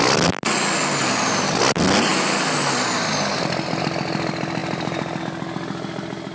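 A loud vehicle engine revving, its pitch swinging up and down, with a high whine that glides downward. It cuts in abruptly after a moment of silence, has two brief dropouts, and fades out toward the end.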